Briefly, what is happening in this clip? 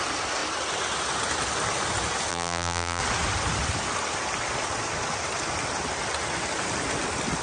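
Water rushing steadily through the concrete trout tanks' feed channels.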